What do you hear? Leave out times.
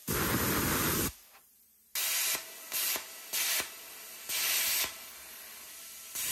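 A plasma cutter burning out rivets in a steel truck frame.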